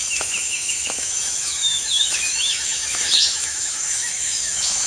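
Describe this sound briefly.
Steady high-pitched drone of rainforest insects, with scattered sharp cracks and crunches as a jaguar bites through a turtle's shell.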